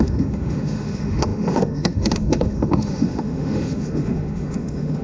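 Metal clicks and clinks of fishing tools on a ring (a fish grip and pliers) being handled by gloved hands, scattered through the first three seconds or so, over a steady low hum.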